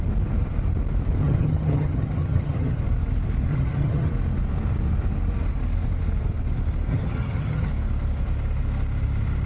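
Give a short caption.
Vehicle engine running under way with tyre and road noise, its pitch rising and falling.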